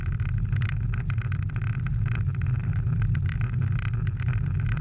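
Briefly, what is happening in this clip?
Steady low rumble of wind and road noise on a bike-mounted action camera riding in a pack of racing cyclists, unchanged throughout.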